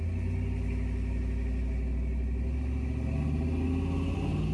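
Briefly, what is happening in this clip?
1977 Ford Bronco's engine heard from inside the cab, pulling away and running along at a steady speed.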